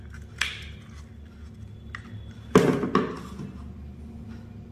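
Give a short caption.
Hard plastic batten lamp holders handled on a tabletop: a string of sharp clicks and knocks with a few short scrapes, as a holder is set down and another is pulled apart into its base and cover.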